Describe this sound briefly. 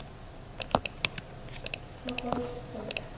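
Typing on a laptop keyboard: soft, irregular key clicks, with faint voices murmuring in the background.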